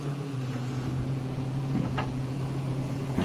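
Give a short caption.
Diesel engine of a heavy machine idling steadily, with a few sharp knocks.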